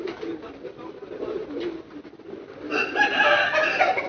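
Domestic pigeons cooing steadily. About three seconds in, a louder, higher bird call rises over them for about a second and a half.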